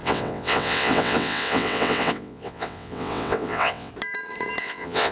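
Cordless drill/driver running in short spurts, driving and backing off small screws on a transducer mounting bracket, with clicks and taps of metal parts. About four seconds in, a brief metallic ring.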